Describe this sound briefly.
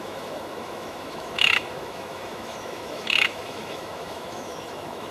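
A frog croaking.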